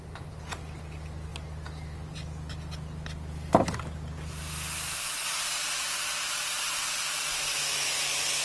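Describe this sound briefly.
Knife scraping and clicking as it carves a small piece of wood.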